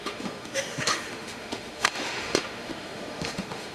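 Badminton rally: sharp racket strikes on the shuttlecock, roughly a second apart, with players' footsteps on the court over a low arena crowd background.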